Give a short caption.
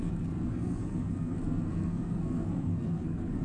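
Steady low rumble of a car's engine and tyre noise, heard from inside the moving car.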